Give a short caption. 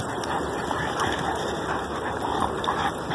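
Rottweiler mother and puppies play-fighting on grass.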